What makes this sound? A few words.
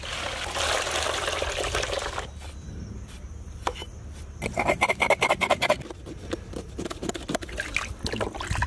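water splashing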